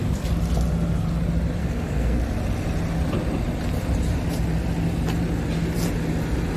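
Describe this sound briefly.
Scania R tractor unit's diesel engine idling steadily, a low even drone, with a few light clicks over it.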